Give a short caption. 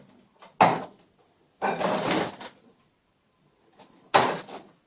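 Wing Chun wooden dummy being worked: irregular wooden knocks and clacks as forearms and hands strike its wooden arms, some single and some in quick runs of several strikes.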